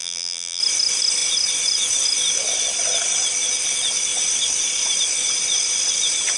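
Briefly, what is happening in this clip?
Night chorus of insects, trilling steadily at several high pitches.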